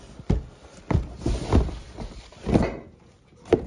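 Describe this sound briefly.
Corrugated cardboard shipping box being opened and handled: flaps rubbing and scraping against the shoeboxes inside, with a string of dull knocks and thumps as the boxes are shifted and one is pulled out.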